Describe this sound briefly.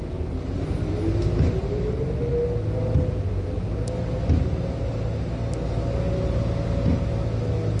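Bus engine and cabin noise heard from inside the moving bus.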